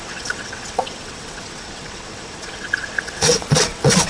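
Pickling brine trickling faintly from a small metal pot into a glass jar of sliced red cabbage. About three and a half seconds in come a few loud knocks and scrapes as the metal pot is set down and the lid goes onto the jar.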